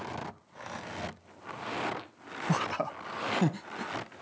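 A bag of cornstarch squeezed in the hands in a steady rhythm, giving a squeaky crunch like footsteps in snow (a Foley trick). About six crunches come, roughly one every three-quarters of a second.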